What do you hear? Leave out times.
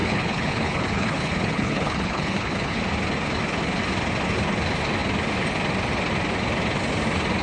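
Diesel engines of Marcopolo coach buses running at low speed as they manoeuvre in a terminal yard, a steady, even engine sound.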